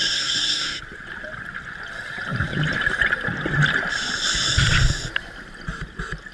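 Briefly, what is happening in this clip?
Scuba breathing heard underwater through the camera housing: a regular cycle of regulator hiss and bubbling.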